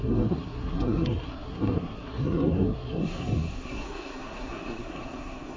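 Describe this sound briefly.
Wind buffeting a moving bicycle's camera microphone, heard as gusty low rumbles over road noise.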